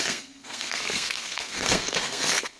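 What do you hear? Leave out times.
A cardboard box being pulled open by hand.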